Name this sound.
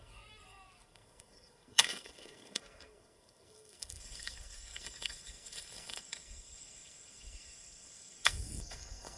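footsteps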